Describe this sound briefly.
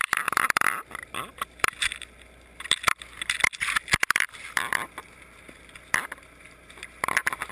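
Underwater sound picked up by a GoPro in its waterproof housing as it is towed on fishing line: rushing water and rapid irregular clicking and knocking, coming in bursts with quieter stretches between.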